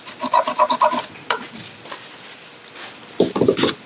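Hands rubbing and scratching a paper-backed paint inlay strip as it is handled and laid onto a painted wooden chest: a quick run of short scratchy strokes in the first second, then a few more near the end.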